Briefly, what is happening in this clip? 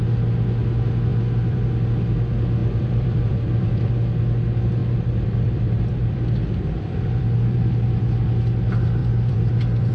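Heat pump outdoor unit running, with a steady low hum and the air noise of its newly replaced condenser fan motor. The new fan motor runs noticeably quiet, with no bearing squeal.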